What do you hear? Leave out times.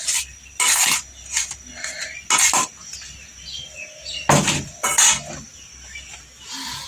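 Stainless steel bowl and spoon clinking and knocking as turmeric-coated fish pieces are handled and stirred.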